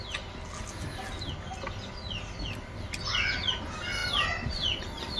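Chickens clucking and chirping, a run of short, high chirps that fall in pitch, sparse at first and busier about three seconds in.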